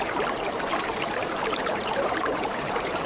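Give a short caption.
Steady rushing water of a running stream.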